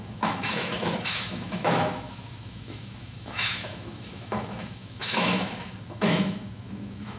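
A pneumatic striker mechanism knocking against a ceramic shell at random intervals: about ten sharp knocks and clunks, unevenly spaced, the loudest near the middle and about three quarters of the way through.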